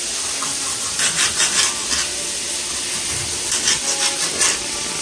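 A utensil scraping and stirring through sliced sausage in a skillet: two runs of short scraping strokes, about a second each, over a steady hiss.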